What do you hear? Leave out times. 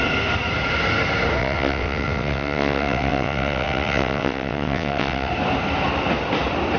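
Keikyu 1000 series electric train pulling out of a station, its traction motors whining and rising in pitch as it accelerates, with wheels clattering over rail joints as it gathers speed.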